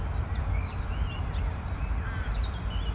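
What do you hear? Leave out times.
Outdoor ambience of birds calling and chirping, many short calls scattered throughout, over a steady low rumble.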